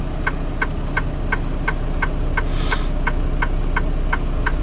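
Box truck engine idling with a steady low rumble, over a regular light ticking of about three ticks a second. A short hiss comes in about three seconds in.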